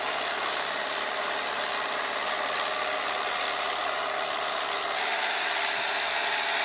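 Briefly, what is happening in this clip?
Deutz-Fahr tractor's diesel engine running steadily under load as it pulls a disc harrow through the soil.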